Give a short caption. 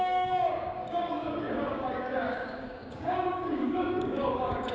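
A basketball being dribbled on a hardwood gym floor during a game, with players and spectators calling out in the echoing gym.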